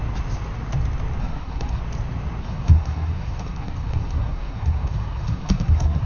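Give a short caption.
Computer keyboard typing: irregular keystrokes in short runs.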